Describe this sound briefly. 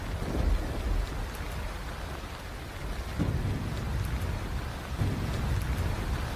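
Steady heavy rain with thunder rumbling in several deep swells.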